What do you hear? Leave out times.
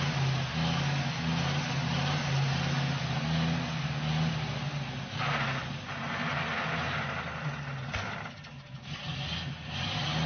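Ural 6x6 truck's engine running under load as the log-laden truck crawls along.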